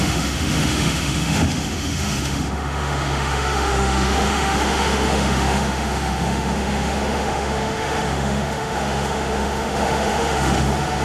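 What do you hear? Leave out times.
Diesel engine of a Bobcat T250 compact track loader idling steadily.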